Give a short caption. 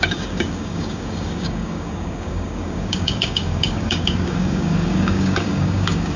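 Scattered light clicks and taps of a kitchen utensil against cookware.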